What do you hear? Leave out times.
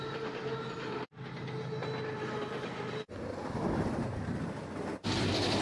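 Diesel-electric locomotives running, heard in short clips cut one after another, with rail noise and horn tones in places.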